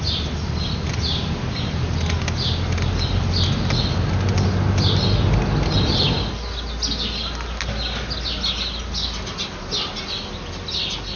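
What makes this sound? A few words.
chirping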